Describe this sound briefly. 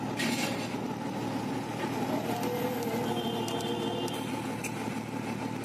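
Heavy truck engine idling and creeping in a queue, a steady drone.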